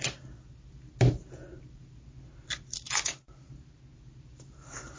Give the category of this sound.
Sound effects > Objects / House appliances